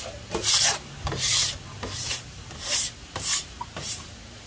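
Metal bench scraper scraping soft, sticky dough off a wooden tabletop, about half a dozen rasping strokes.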